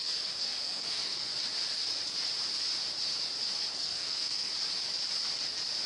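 Steady high-pitched insect chorus that runs without a break, with a couple of faint knocks near the end.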